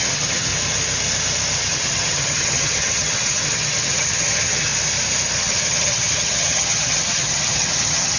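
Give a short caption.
Band sawmill running and cutting lengthwise through a large albasia log.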